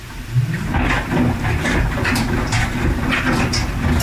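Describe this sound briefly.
Gorenje front-loading washing machine turning its drum in a wash tumble.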